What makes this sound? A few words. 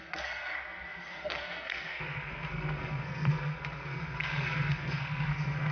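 hockey stick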